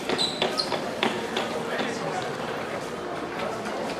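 Footsteps and scattered clicks and knocks on a hard floor, most frequent in the first two seconds, over a murmur of distant voices.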